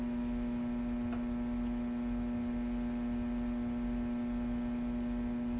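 Steady electrical hum: one strong low drone with a ladder of fainter higher overtones, unchanging throughout, with a faint click about a second in.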